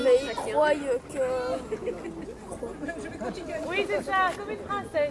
Mont-Saint-Guibert, Belgique - Soapbox race
Soapbox race in Mont-St-Guibert, the very beginning of the race.
Mont-Saint-Guibert, Belgium, 13 September 2015